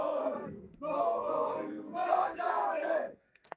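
A team of young men chanting together in a victory huddle: three loud shouted phrases in unison, breaking off about three seconds in, followed by a few sharp smacks near the end.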